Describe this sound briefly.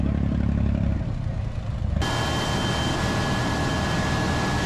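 An engine running steadily.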